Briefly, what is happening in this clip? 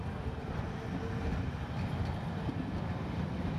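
A train passing close by at speed: a loud, steady rumble of wheels on the rails.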